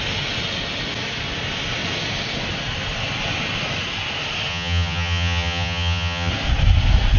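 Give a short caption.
Narrow-gauge quarry steam locomotive venting steam from its open cylinder drain cocks in a steady, loud hiss as it starts away.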